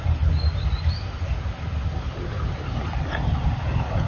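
Outdoor forest ambience: short, very high-pitched chirps falling slightly in pitch, repeating about once a second over a steady low rumble, with a single sharp click about three seconds in.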